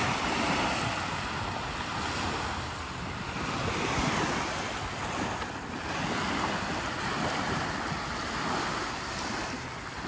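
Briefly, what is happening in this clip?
Small waves breaking and washing up a sandy beach.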